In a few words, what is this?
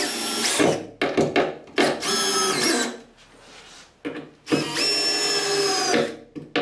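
hammer, drill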